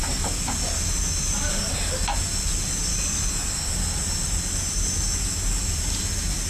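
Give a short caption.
Steady high-pitched chorus of insects over a low background rumble, with a few faint clicks.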